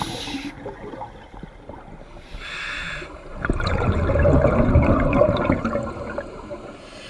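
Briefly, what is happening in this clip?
A scuba diver breathing through a regulator underwater: short hissing inhalations alternate with longer gurgling bursts of exhaled bubbles, several breaths in turn.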